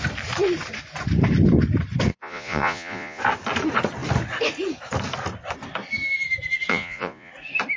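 Children's voices in the first two seconds. After an abrupt cut, an excited chained dog gives high, bleat-like cries amid short knocks and clatter as it jumps against and onto a wooden kennel.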